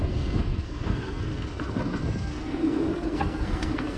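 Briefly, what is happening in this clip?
Wind buffeting the microphone of a mountain bike descending a dirt flow trail, with a constant low rumble and scattered sharp clicks and knocks from the bike and trail.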